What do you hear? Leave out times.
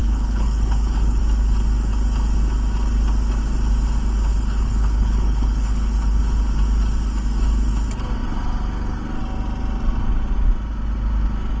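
Walk-behind parking-lot line striper's small gasoline engine running steadily.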